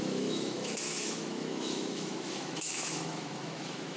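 Arc welding on steel rod: short, hissing bursts from the arc, one about every two seconds, over a steady low hum.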